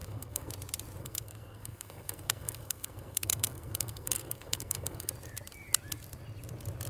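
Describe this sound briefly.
Wood fire burning in a fireplace: logs crackling and popping over a steady low rumble of the flames.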